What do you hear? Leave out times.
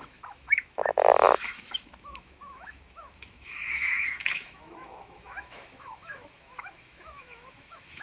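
Golden pheasants making scattered soft clucks and short chirps, with a handful of louder, brief noisy bursts spread through.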